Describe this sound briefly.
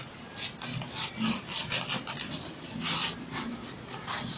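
Scissors snipping through a strip of thin lining fabric, faint, in several runs of quick cuts with short pauses between.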